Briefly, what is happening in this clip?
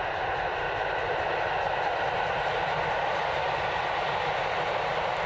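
Steam locomotive and its train approaching at speed, a steady rushing noise that grows steadily louder as it nears.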